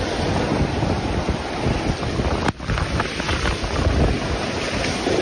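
Flash floodwater rushing and churning in a loud, steady torrent, with wind buffeting the microphone. The sound breaks off briefly about three seconds in and picks up again.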